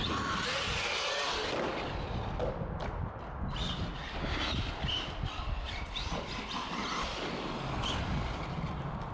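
Arrma Big Rock RC monster truck driving over loose dirt: electric motor and tyres on the dirt, loudest in the first couple of seconds, then quieter with a few scattered knocks and clatters.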